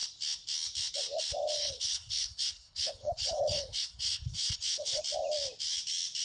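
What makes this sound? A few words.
dove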